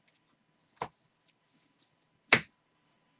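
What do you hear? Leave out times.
Baseball cards being sorted by hand: scattered short clicks and taps of cards against each other and the stack.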